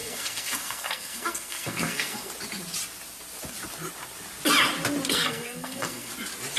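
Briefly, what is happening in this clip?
Low, scattered voices murmuring in a small hall.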